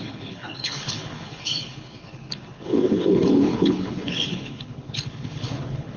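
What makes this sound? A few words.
paper rubbing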